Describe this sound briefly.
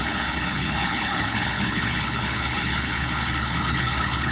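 Seppi RC 50 remote-controlled tracked mulcher running, its 50 hp diesel engine and mulching rotor working steadily through brush and deadfall.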